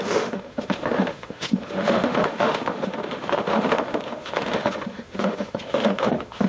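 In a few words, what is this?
plastic balls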